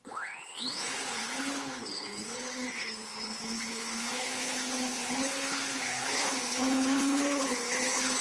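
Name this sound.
RC plane motor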